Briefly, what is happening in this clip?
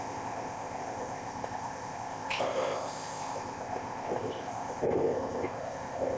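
Operating-theatre background of steady equipment hum and hiss.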